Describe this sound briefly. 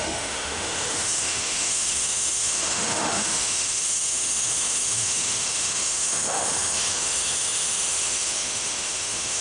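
Oxy-fuel torch flame hissing steadily as it heats a thick steel bar at its bend line. A few sharp metal knocks break in.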